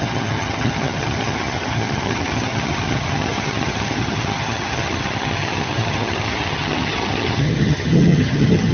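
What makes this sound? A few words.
stream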